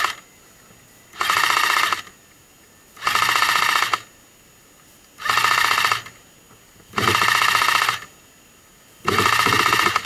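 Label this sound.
airsoft gun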